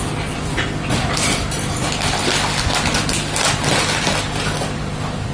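Staffordshire bull terrier and pup play fighting on a rug: scuffling and a soft patter of paws, with short clicks and knocks. It goes quieter over the last couple of seconds.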